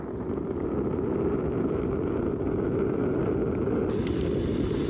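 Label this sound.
fire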